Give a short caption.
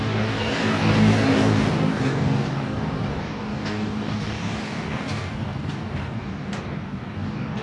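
An Athens tram rolling past close by on its tracks, with a few sharp clicks from the wheels and rails. As it goes by.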